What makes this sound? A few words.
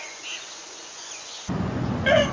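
rooster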